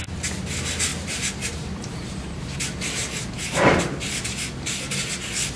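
Felt-tip marker writing on kraft paper pinned to a wall: a run of short, faint, scratchy strokes as a word is lettered. A steady low hum runs underneath, and there is one brief soft sound about three and a half seconds in.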